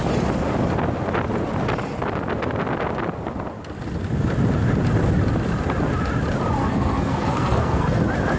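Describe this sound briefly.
Wind buffeting the microphone over the running noise of a moving vehicle, as heard while riding along a road.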